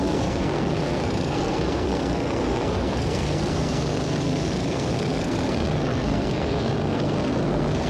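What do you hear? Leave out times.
240cc go-kart engines running in an enclosed hall: a loud, steady engine drone whose pitch rises and falls as karts accelerate and pass.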